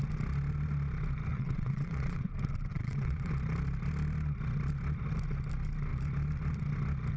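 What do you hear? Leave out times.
Small engine of an off-road vehicle running steadily as it is ridden along a dirt trail.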